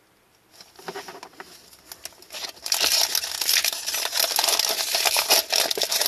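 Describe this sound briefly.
Hockey card pack wrapper being torn open and crinkled.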